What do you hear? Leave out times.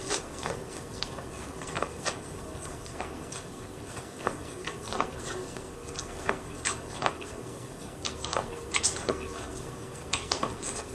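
Close-miked bites into corn on the cob.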